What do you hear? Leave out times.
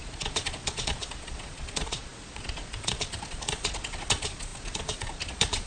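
Typing on a computer keyboard: quick, irregular key clicks, faint, with brief pauses between runs of keystrokes.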